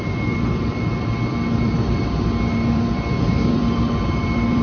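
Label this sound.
hydraulic baler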